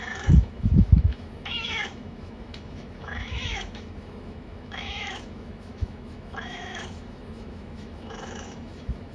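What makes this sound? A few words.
cat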